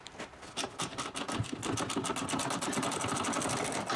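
Ratchet wrench clicking as a 12 mm bolt holding the golf cart seat back to its bracket is backed out: a rapid, even run of clicks, about ten a second, that picks up about a second in.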